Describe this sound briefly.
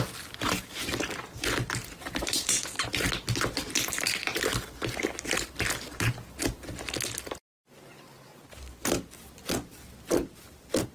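Hand-worked slime giving quick sticky clicks and crackling pops as it is squeezed, stretched and pressed.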